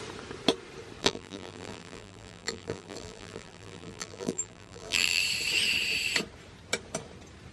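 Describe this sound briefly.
Fire-Maple nesting camp cookware being unpacked: pots, pan and bowl clinking and knocking against each other and the table in many short separate clinks.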